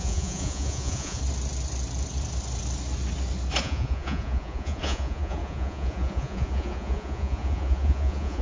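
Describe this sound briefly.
Mack MR garbage truck's diesel engine idling with a steady, pulsing low rumble.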